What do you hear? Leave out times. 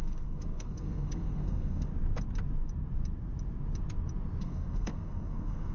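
Car cabin noise while driving: a steady low road and engine rumble, the engine note shifting as the car slows.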